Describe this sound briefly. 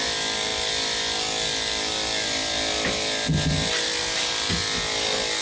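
Electric dog clippers fitted with a #3¾ blade running steadily while shaving a dog's coat: a constant motor hum with blade hiss. There are a few brief low thumps.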